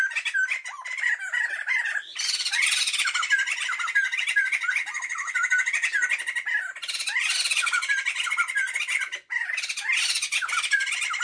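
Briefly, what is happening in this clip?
A male and female white-crested laughingthrush calling loudly together in their rowdy laughing chorus: fast chattering notes over a held ringing note.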